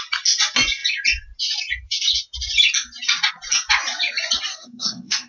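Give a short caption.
Sharpie marker scratching across a piece of cardboard in quick short strokes as words are written out by hand.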